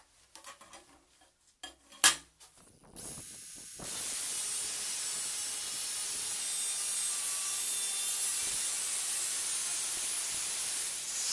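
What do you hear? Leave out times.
Cordless angle grinder with a thin cut-off disc cutting through a steel circular saw blade: a steady, hissing cutting noise.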